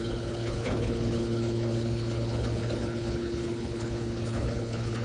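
Hydraulic metal baler's power unit running with a steady hum, with a single sharp knock about half a second in.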